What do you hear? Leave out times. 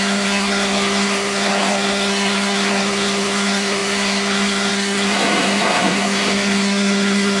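Sawmill machinery of a tandem band saw line with a hydraulic carriage, running steadily: an even hum with a strong low tone and a fainter one above it, over a hiss of machine noise, with a few short clattering disturbances.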